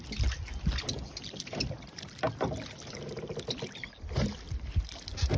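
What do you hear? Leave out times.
Water slapping against the hull of a small wooden fishing boat, with irregular low knocks and thumps on the boat.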